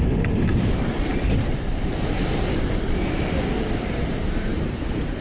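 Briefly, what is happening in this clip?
Wind buffeting an action camera's microphone in paraglider flight: a loud, steady rumble.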